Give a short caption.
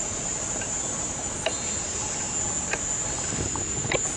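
Insects in the forest giving a steady, high-pitched continuous drone.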